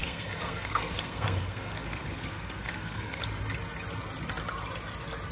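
Tap water running steadily into a stainless steel sink.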